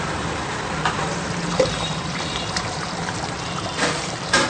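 Thick chicken curry gravy bubbling at a simmer in an aluminium pot on a gas stove: a steady wet bubbling hiss over a low hum, with a few light clicks and a couple of sharper knocks near the end.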